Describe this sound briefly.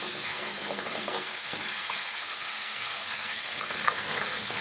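Hot oil with fried onions and spices in a wok sizzling loudly as water is poured in, with a spatula scraping and stirring.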